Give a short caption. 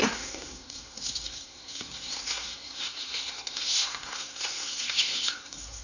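A sheet of A4 paper being folded by hand, with irregular rustling and scraping as fingers slide along the folds to press the creases flat.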